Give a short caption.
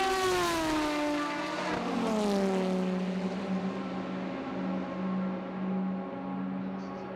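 Aston Martin DBR9 GT1's 6.0-litre V12 race engine.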